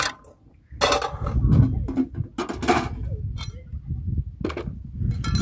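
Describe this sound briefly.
Cooking pots, a kettle and a metal tray clinking and clattering as they are handled and set down: about six separate knocks, over a steady low rumble.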